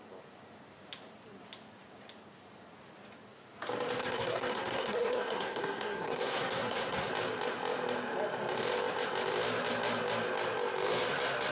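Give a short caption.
Derbi Senda dirt bike kick-started: a couple of faint clicks of kicks.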